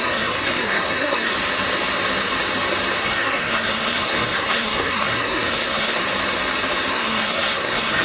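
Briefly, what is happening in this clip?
KitchenAid Classic Plus tilt-head stand mixer running steadily at speed, its wire whip beating cream cheese and whipping cream to a firm cheesecake filling.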